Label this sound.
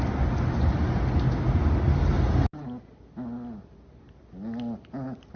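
dog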